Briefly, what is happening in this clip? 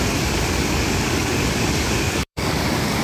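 Water pouring over a long concrete weir into a shallow pool: a steady, even rushing of the overflow.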